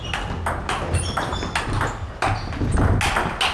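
Table tennis rally: the ball clicking off the bats and the table in quick succession, some hits with a brief high ping. A low thump sounds a little after two and a half seconds in.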